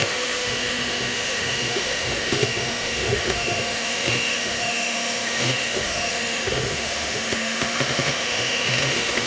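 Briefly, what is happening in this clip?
Electric hand mixer switching on and running at a steady pitch, with irregular knocks from its beaters, as it beats milk into flour for a chocolate sheet cake batter.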